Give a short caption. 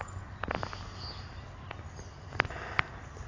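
Footsteps crackling and crunching on dry fallen leaves and twigs, in a few short, sharp clusters.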